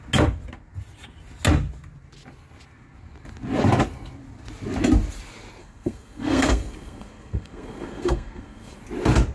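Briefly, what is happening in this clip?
Motorhome cabinet doors and wooden drawers being shut and slid open and closed.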